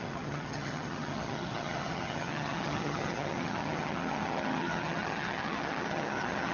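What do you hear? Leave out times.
Street traffic.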